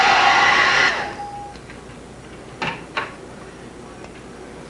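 Hand-held hair dryer blowing steadily as it dries a freshly alcohol-rinsed brass clock plate, switched off about a second in and winding down. Two light clicks follow, about half a second apart.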